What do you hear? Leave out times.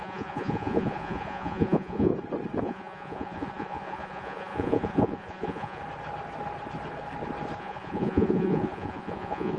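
Wind buffeting the microphone in irregular low gusts, over a steady high engine whine from a boat.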